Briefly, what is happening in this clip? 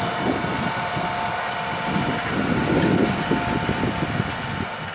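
Fendt 720 Vario tractor's diesel engine running under load as it pulls a four-furrow reversible plough past close by, with a steady whine over the engine noise.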